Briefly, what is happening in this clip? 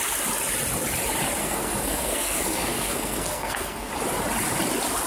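Small sea waves washing and splashing over a pebble shore among rocks, a steady rush of water.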